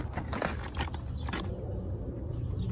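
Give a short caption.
Stones clacking against one another in about half a dozen sharp, separate knocks, over a low steady rumble.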